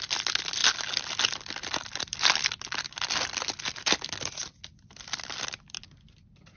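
Clear plastic cellophane wrapping of a Prizm football hanger box card stack crinkling and tearing as it is ripped open by hand. The crackling is dense for about five seconds, then thins to a few scattered crinkles.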